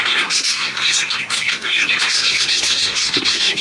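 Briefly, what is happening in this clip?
A flock of budgerigars chattering and warbling without pause, a dense mix of rapid chirps and squawks.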